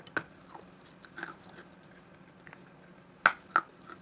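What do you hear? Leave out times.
Close-up crunching and chewing as pieces of a baked clay pot (a gulak, a clay piggy bank) coated in red clay paste are bitten and chewed.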